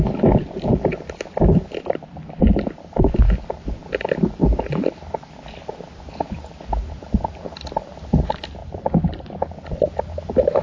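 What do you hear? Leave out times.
Muffled underwater sound from a camera submerged in a carp and goldfish pond. There is low rumbling and gurgling of water.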